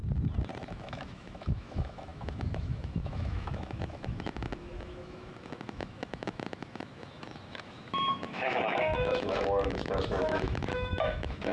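A low rumble with scattered clicks and knocks, then a man talking from about seven and a half seconds in.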